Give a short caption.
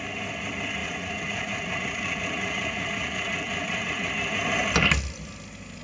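A benchtop drilling machine running while a small twist drill cross-drills a hole in the wall of a metal sleeve. It starts suddenly, runs steadily and grows slightly louder.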